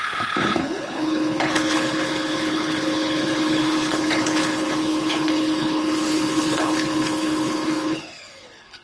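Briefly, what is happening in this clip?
Pantum M6507NW laser multifunction printer making a copy.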